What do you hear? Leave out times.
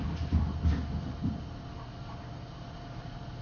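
Kittens playing around a carpeted cat tree: scattered low thumps and bumps from them running and jumping.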